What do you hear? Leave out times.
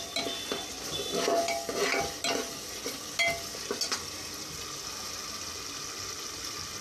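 Spice masala sizzling in oil in an aluminium pressure cooker.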